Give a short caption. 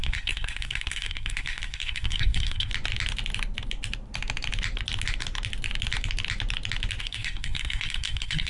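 Continuous fast typing on a plateless daji seis cero prototype mechanical keyboard with lubed Cherry-top ZealPC Tealios linear switches and GMK Dolch keycaps, the keystrokes running closely together.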